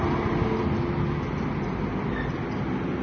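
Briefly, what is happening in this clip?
Steady rumble of idling diesel semi trucks mixed with traffic noise.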